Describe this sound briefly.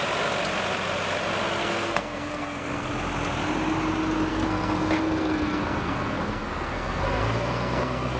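Diesel engines of a Sonalika DI 47 RX tractor and a JCB backhoe loader running under load as the tractor, stuck in mud with a loaded trolley, is pushed out; the engine notes drift up and down in pitch.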